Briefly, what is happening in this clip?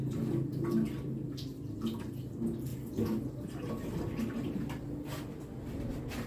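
Plastic food container and plates clattering on a tabletop: a run of sharp knocks and clinks.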